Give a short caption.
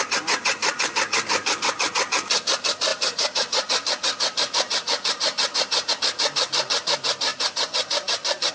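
Electric chaff cutter (kutti machine), belt-driven by a 2 hp Crompton motor.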